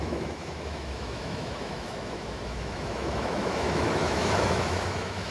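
Small sea waves breaking and washing up a shingle beach, a steady wash that swells to its loudest about three and a half to four and a half seconds in and then eases.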